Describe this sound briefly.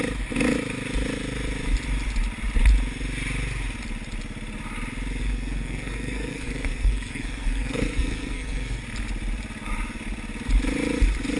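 Enduro motorcycle engine revving up and down as the bike is ridden over a dirt trail, heard from a camera on the bike, with a steady low wind rumble on the microphone.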